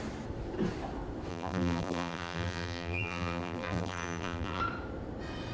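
A few soft knocks and thuds in a quiet room, the loudest about one and a half seconds in.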